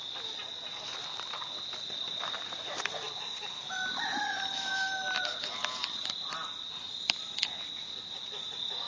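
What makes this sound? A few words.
poultry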